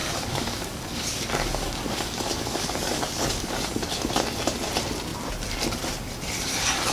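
Butter, brown sugar and molasses caramel sauce simmering in a small saucepan, faint bubbling and popping, while a silicone spatula stirs and scrapes around the pan.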